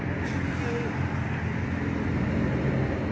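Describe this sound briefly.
Steady low hum of vehicle engines and road traffic outdoors.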